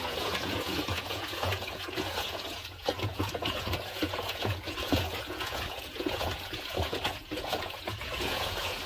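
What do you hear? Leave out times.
Water in a large drum being stirred by hand with a stick to mix in fertilizer: continuous swishing and sloshing with irregular small splashes.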